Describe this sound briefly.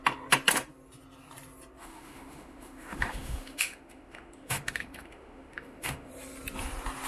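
Small cardboard shipping boxes being handled: a few sharp taps and knocks on the cardboard and a couple of dull thuds.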